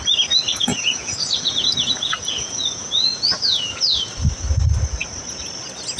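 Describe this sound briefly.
Birds chirping and calling in quick rising and falling whistled notes over a steady, high-pitched insect drone.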